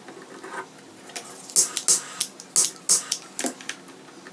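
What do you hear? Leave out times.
Hands handling and twisting electrical wires and a power cable on a desk: soft rustling and scattered light clicks.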